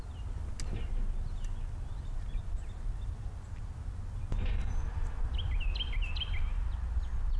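Wind buffeting an outdoor feeder camera's microphone as a steady low rumble, with faint chirps of small songbirds in the background, a quick run of them about six seconds in. A short rustle comes about halfway through.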